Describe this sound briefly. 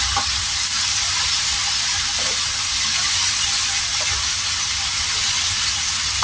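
Shredded vegetables sizzling steadily in oil in a stainless steel frying pan as they are stir-fried with a spatula. A few short clicks of the spatula against the pan stand out.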